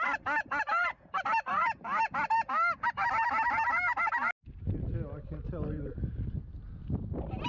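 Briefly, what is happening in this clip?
Snow geese honking.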